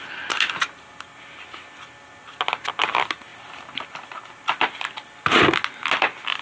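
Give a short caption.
Rigid plastic clamshell packs of Scentsy wax bars being handled and shuffled, crinkling and clicking in several short bursts.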